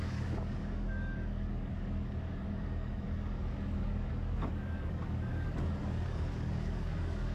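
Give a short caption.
Truck's diesel engine running steadily as the truck pulls away at low speed. A few short high beeps sound a couple of times.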